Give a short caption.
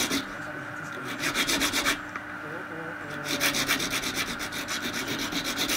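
Quick, dense rasping strokes of a fine hand tool cutting and shaping a small mother-of-pearl inlay piece on a wooden bench pin.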